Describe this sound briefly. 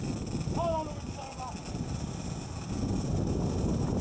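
A boat's outboard motor running under way, with the rush of its wake and wind, and people giving short shouted calls several times over it.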